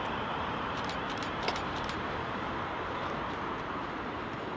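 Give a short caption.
Class 444 Desiro electric multiple unit pulling away from the platform: a steady electric whine over wheel-and-rail noise.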